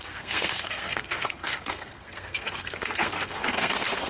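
Plastic tarp rustling and crinkling as it is handled and pulled over an awning pole, with one sharp crack near the middle.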